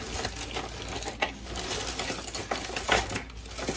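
Hands rummaging through a bag of mixed costume jewelry: beads, chains and metal pieces clicking and jingling against each other in irregular little bursts, with plastic bag crinkling.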